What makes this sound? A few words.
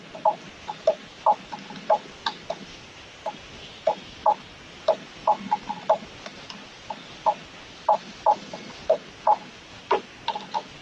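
ticking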